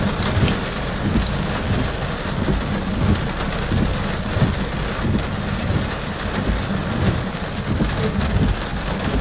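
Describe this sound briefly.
Steady thunderstorm rain noise, dense and unbroken, strongest in the low end.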